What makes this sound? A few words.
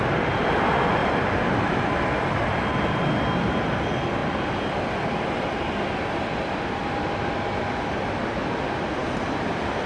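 jet engine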